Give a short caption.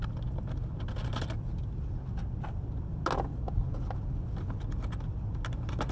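Small metal clicks and clinks of washers, nuts and cable lugs being handled and fitted by hand onto the studs of a battery busbar, irregular throughout.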